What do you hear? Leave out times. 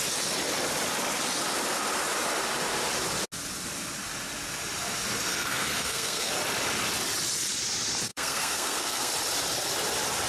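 LEGO toy train running on plastic track: its small electric motor whirs and its wheels rattle over the rails, heard as a continuous hissing noise that rises and falls in level. There are several brief dropouts.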